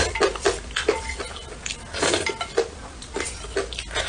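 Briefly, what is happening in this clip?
Chopsticks clinking and scraping against a metal bowl as noodles are stirred and lifted from broth.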